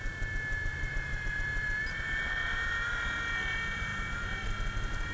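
Small radio-controlled model helicopter flying overhead: a steady high whine from its motor and rotors, rising a little in pitch from about one and a half seconds in and settling back near the end, over a low rapid pulsing.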